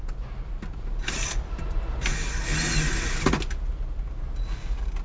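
Cordless screw gun (drill/driver) running in short bursts as it runs screws in without tightening them: a brief burst just over a second in, then a longer run of about a second and a half that ends with a click.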